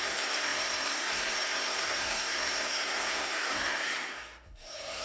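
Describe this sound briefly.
Rotary hammer drill with a long bit boring into a wall, running steadily with a high motor whine.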